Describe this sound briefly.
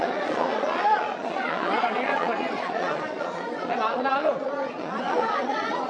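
A crowd of people talking over one another, a steady mix of overlapping voices with no single speaker standing out.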